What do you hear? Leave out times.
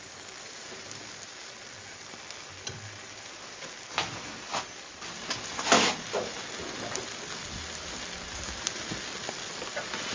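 Skewered whole small fish grilling over charcoal.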